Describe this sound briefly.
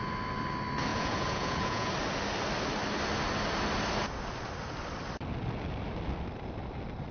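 An FMS Ju-87 Stuka RC plane's electric motor and propeller whining over heavy wind rush on the onboard camera's microphone.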